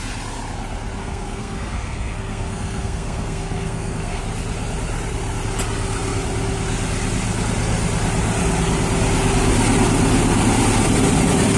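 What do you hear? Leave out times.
KAI diesel-electric locomotive approaching along the track.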